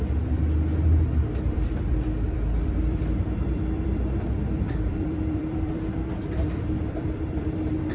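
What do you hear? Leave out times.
Solaris city bus driving, heard from inside the front of the cabin: a steady low engine drone with road noise.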